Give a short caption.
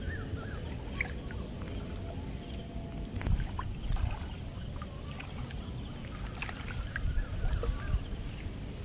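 Riverside ambience at dusk: a steady high-pitched buzz throughout with short bird chirps now and then, over low rustling and water sloshing around a man wading in the river.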